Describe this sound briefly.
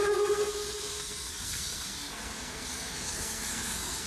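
Steam locomotive passing.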